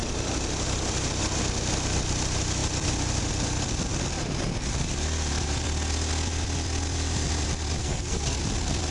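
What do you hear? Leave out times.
A vehicle's engine running steadily while driving along a paved road, with a continuous rush of wind and road noise over it.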